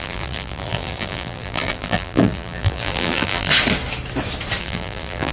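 Baseball trading cards being handled and sorted through by hand, with scattered light clicks and taps as cards are flicked and set down on a tabletop; the sharpest taps come about two and three and a half seconds in.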